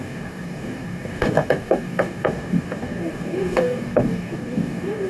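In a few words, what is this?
keypad buttons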